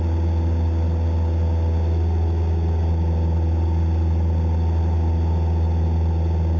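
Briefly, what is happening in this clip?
Single-engine light aircraft's engine and propeller running steadily in flight, a loud, even drone heard from inside the cockpit.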